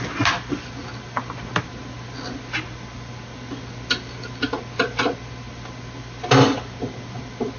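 Light clicks and taps of a screwdriver and screws against the metal case of a Pioneer CD recorder as the back-panel screws are taken out. One louder knock comes about six seconds in.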